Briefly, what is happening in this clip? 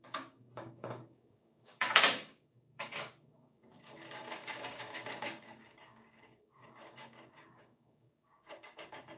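Scattered clicks, clinks and knocks of metal bolts, nuts and hand tools as the clamp holding an angle grinder on a sliding grinder stand is tightened by hand.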